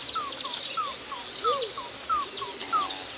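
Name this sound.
birds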